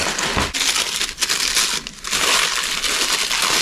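Tissue paper rustling and crinkling as a small gift is unwrapped by hand, in uneven handfuls with a short lull a little past halfway.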